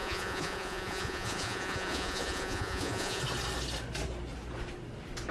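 Water running steadily from a kitchen tap, with a few light clinks, easing off about three and a half seconds in.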